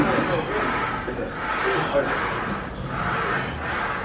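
Rasping noise swelling and fading about every second and a half, in time with the reps of an incline Smith machine press.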